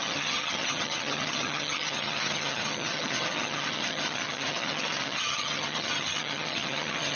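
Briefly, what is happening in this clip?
Organic waste shredder driven by a small petrol engine, running steadily at a constant speed while leafy branches are fed into the hopper and chopped.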